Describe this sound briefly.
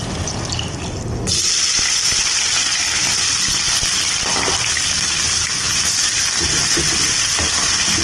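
Oil sizzling steadily under eggplant slices frying in a non-stick pan.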